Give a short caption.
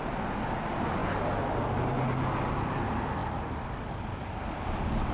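A car driving past close by.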